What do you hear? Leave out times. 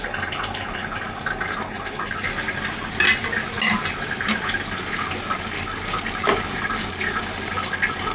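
Tomato sauce boiling in a steel pot, a steady hiss, while a spatula stirs it and knocks sharply against the pot a few times.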